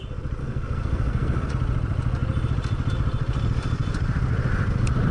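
Bajaj Pulsar NS200 motorcycle engine running steadily while riding. A vehicle horn that was already sounding cuts off a moment in.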